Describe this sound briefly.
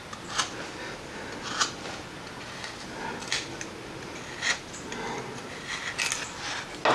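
A hand carving gouge slicing into wood: about eight short, separate cuts, spaced out unevenly.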